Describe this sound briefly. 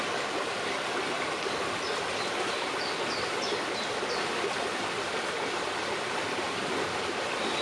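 A small brook running, an even, steady rush of water with no breaks. Faint short high chirps come through it a few times.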